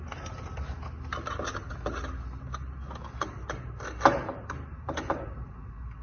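Scattered light metallic clicks and scrapes as a silencer cone is handled at the outlet of a motorcycle muffler, with one sharper knock about four seconds in.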